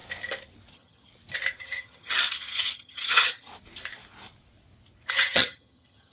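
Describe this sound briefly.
Pills rattling in a small plastic pill bottle as it is handled and shaken, in five or six short bursts.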